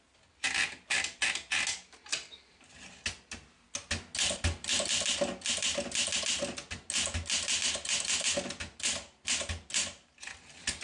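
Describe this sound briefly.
Olympia SM3 portable manual typewriter being typed on.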